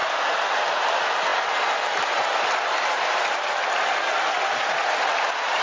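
Large audience applauding steadily in response to a punchline.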